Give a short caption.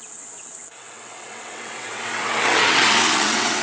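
Steady high-pitched drone of insects with a few short chirps.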